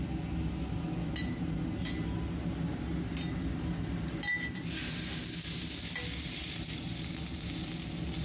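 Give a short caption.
Kobe beef sizzling on a hot teppanyaki steel griddle.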